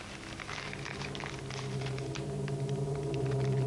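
Light crackling clicks thin out and stop about two and a half seconds in, while a steady, low droning hum with several overtones fades in and grows louder.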